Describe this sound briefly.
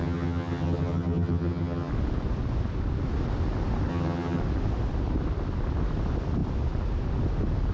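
Wind blowing on the microphone with a steady low rumble, over the wash of waves on the open sea.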